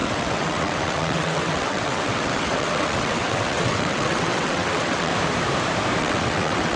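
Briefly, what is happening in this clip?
Mountain stream water rushing over rocks: a steady, even sound of flowing water.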